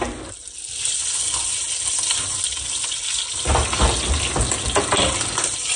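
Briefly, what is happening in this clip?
Shrimp pastelitos (dough turnovers) frying in hot oil in a frying pan, sizzling.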